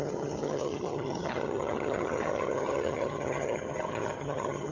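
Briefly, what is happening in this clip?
Skateboard wheels rolling over coarse asphalt, heard close up.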